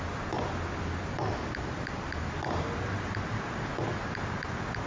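Smartphone keyboard clicks as a text message is typed: short, even ticks about three a second from a couple of seconds in, after a few soft knocks.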